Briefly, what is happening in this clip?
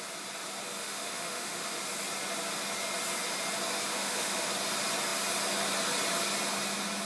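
Upholstery extraction cleaner's vacuum motor running steadily with a hum as the wand works over the sofa fabric.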